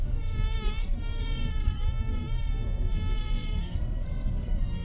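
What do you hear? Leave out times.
A mosquito whining in a series of passes, its high thin pitch wavering and gliding up and down as it comes and goes.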